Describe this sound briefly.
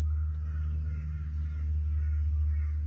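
A steady low rumble runs throughout, under a few light clicks of hand tools working on the motorcycle's footpeg mounting plate, with faint bird calls in the background.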